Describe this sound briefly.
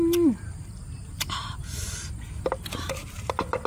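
Pestle pounding chili peppers in a clay mortar: runs of quick knocks and taps, with scattered single clicks from handling food. A low steady rumble lies under it throughout.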